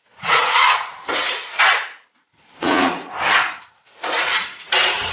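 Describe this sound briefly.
Steel filling knife scraping and working plaster filler on a hand-held hawk: a string of short scrapes with brief pauses between them.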